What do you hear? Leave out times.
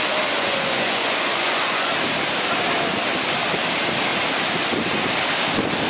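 Tall waterfall's steady, loud rush of falling water.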